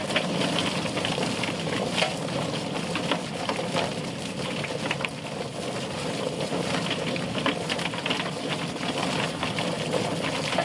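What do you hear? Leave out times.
Drum-style chicken plucker running with a scalded chicken tumbling against its rubber fingers while a garden hose sprays water into the spinning drum.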